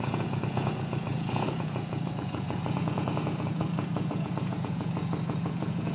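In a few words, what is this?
motorcycle engine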